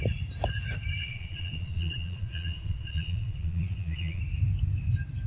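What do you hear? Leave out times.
Steady high-pitched insect drone, with a run of short chirping calls and a low rumble underneath.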